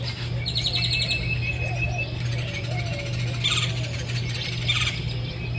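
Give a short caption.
Several songbirds chirping and singing.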